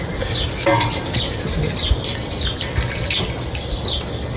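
Water dripping and running off a boiled cloth-wrapped pudding back into its pot as it is lifted out, while small birds chirp repeatedly in the background. One brief louder sound about a second in.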